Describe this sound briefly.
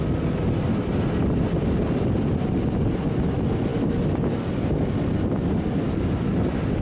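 Wind rushing and buffeting over the microphone of a motorcycle-mounted action camera at riding speed, with the steady hum of a Yamaha Tracer 900's three-cylinder engine underneath.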